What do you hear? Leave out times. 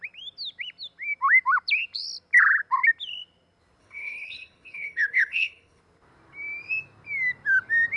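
White-rumped shama calling and singing.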